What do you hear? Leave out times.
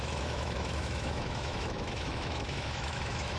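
Single-engine light aircraft's piston engine and propeller running steadily at low taxi power, heard close up from the airframe.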